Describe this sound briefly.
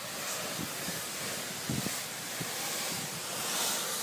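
Self-service car-wash pressure wand spraying foam onto the side of a bus.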